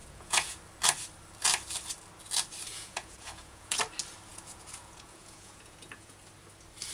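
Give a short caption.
Kitchen knife slicing garlic cloves on a plastic cutting board.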